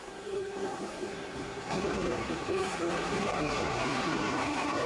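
Keio 1000-series electric train with a Toyo IGBT-VVVF inverter coming in and slowing. Its motor and inverter whine is a few steady tones sliding gradually lower in pitch as speed drops. Wheel and rail noise swells and gets louder from about two seconds in as the train draws near.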